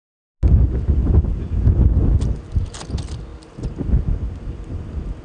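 Low, choppy storm rumble of wind and thunder that cuts in suddenly about half a second in, with a few sharp crackles in the middle, easing toward the end.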